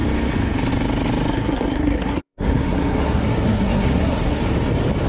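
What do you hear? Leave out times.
KTM LC4 single-cylinder enduro motorcycle running at road speed, its engine note over a steady rush of wind noise.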